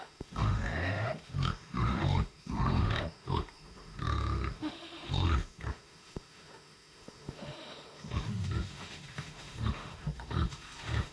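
Pigs squealing in a string of short, loud cries, some higher and pitched. The owner says they are crying because they have just been shut in the pen.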